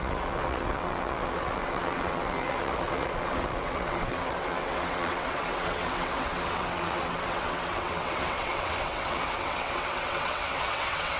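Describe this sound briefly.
Airbus A400M's four TP400-D6 turboprop engines and eight-bladed propellers running as the aircraft taxis: a loud, steady drone with a low hum of several steady tones.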